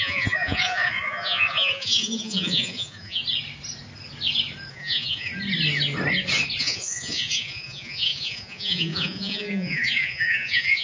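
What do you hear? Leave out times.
A flock of small birds chirping and twittering continuously, many short high calls overlapping.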